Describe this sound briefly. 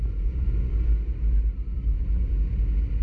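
Sport motorcycle riding along a road, heard from the rider's seat: a steady low rumble of engine and wind on the microphone, with the engine note faintly rising and falling as it speeds up and slows.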